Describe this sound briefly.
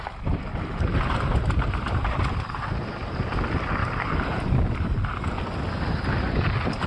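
Wind rushing over the microphone with the steady rumble and rattle of a mountain bike riding downhill on a dirt trail.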